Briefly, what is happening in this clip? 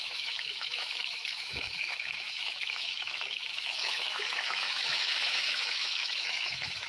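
Breaded chicken pieces sizzling in hot oil in a frying pan.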